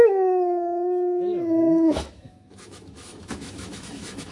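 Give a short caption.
A husky-type dog gives one long, howl-like 'talking' call.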